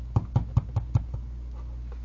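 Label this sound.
stamp block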